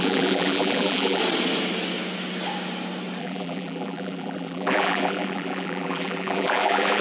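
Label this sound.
roll forming machine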